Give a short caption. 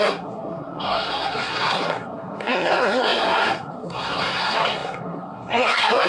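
Small plastic zipper on a nylon windbreaker being zipped up and down over and over, about a dozen strokes with short pauses between them. The zipper is quite loud. A few quick, sharp pulls stand out as louder than the rest.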